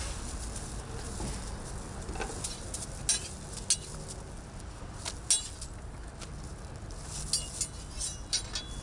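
Metal utensils clinking and tapping against pans and containers while crepes are made: a scattering of sharp clinks, some ringing briefly, the loudest a little past halfway, over a steady street background hum.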